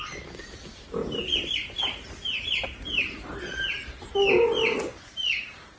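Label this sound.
kitten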